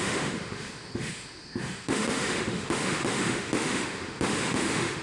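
Aerial fireworks bursting overhead: a rapid, uneven series of about a dozen sharp bangs, each followed by a short noisy trail.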